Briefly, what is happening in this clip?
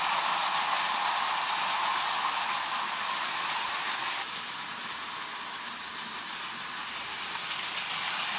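Hornby O gauge tinplate model trains running on tinplate track: a steady metallic rattle and hiss of wheels and mechanism.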